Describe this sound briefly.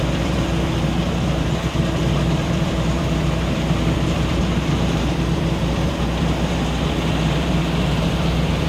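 T. Charoen Karn Chang rice combine harvester running steadily under load as it cuts ripe rice, its engine and threshing machinery giving a constant loud hum.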